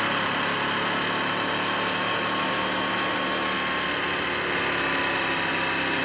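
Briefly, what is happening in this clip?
Aprilia SL1000 Falco's 998 cc Rotax V-twin running under way, its revs rising and falling.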